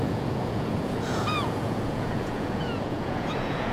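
Steady wash of ocean surf and wind, with a few faint bird calls about one and a half seconds in and again around three seconds.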